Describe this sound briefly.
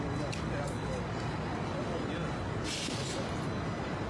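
City street ambience.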